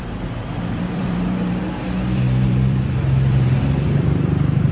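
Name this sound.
road traffic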